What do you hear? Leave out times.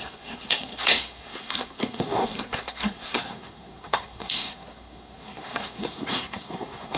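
Rustling, scraping and light knocks of a cardboard gift box being handled and opened.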